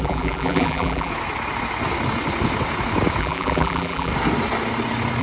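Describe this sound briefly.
Rear-loader garbage truck idling with a steady hum while bags and carts knock at the hopper.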